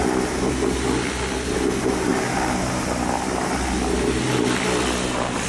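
Pressure washer running, its jet hissing steadily against a steel car subframe over the low drone of the machine. The sound cuts off sharply near the end.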